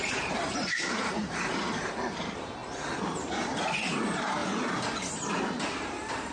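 Macaques calling, short overlapping cries rising and falling in pitch, with a sharp click about half a second in.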